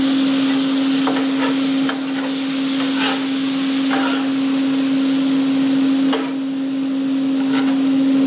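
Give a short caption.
Ground beef with peppers and onions sizzling on a Blackstone griddle's steel flat-top.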